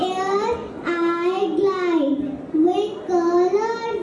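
A young girl singing into a microphone, one child's voice carried through the hall's sound system, holding long notes in a simple rising and falling tune.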